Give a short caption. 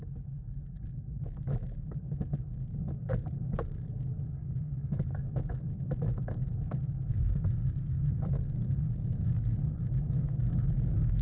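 Wind buffeting the microphone of a camera riding in a road bicycle race pack.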